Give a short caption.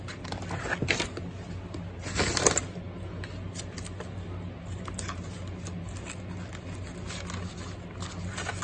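Hands handling paper and tape: soft rustles and small ticks.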